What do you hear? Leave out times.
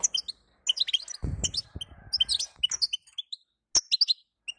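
European goldfinch twittering: a fast, almost unbroken run of high chirps and trills.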